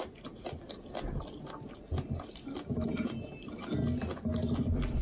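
Close mouth sounds of a person eating by hand: chewing and lip-smacking on sweet potato shoots. There are scattered small clicks, and the chewing grows louder and denser over the last three seconds or so.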